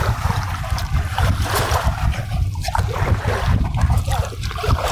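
Wind buffeting the microphone in an uneven low rumble, over a faint wash of river water.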